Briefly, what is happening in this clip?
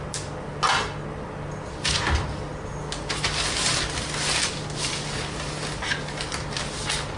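Drawing tools handled on a paper-covered workbench.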